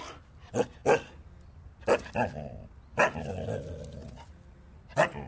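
Siberian husky barking: about seven sharp single barks at uneven intervals, with one longer drawn-out call just after the bark about three seconds in.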